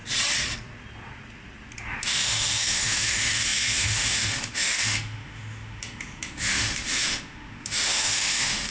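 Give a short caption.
Remote-control toy cockroach's small geared motor and leg mechanism running in many short stop-start runs as it is driven to crawl.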